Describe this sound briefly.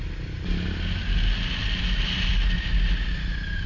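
Motorcycle engine running under way, heard from the camera's own bike, with wind and road hiss.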